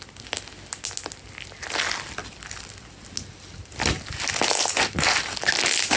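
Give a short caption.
Hands squeezing, stretching and pressing a large mass of fluffy slime mixed with foam beads, making irregular bursts of squishing and sticky crackling, with short quiet pauses between handlings.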